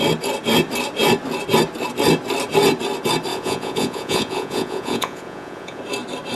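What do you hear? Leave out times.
Quick, repeated scraping and rubbing strokes on a loudspeaker basket, cleaning off the residue of the old foam surround and its glue.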